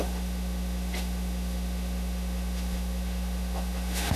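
Steady electrical mains hum picked up by the recording's sound system, with a short burst of noise at the very start and a single sharp click about four seconds in.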